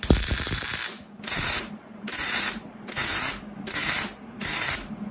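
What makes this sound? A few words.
welder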